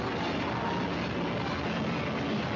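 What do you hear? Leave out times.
Punk/hardcore band playing live, heard through an overloaded camcorder microphone as a steady, dense wash of distorted sound.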